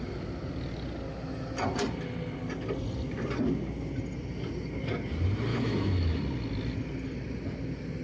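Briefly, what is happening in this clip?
Diesel engines of a Kobelco SK200-8 excavator and a dump truck running steadily.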